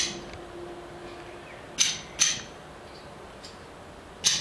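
Sharp knocks, mostly in pairs about half a second apart, repeating every two to two and a half seconds over a steady hiss.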